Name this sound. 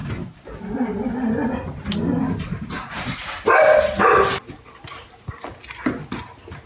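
dog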